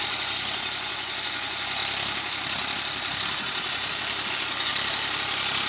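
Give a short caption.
Massey Ferguson 241 DI tractor's three-cylinder diesel engine running steadily under load while pulling a rotavator through the soil.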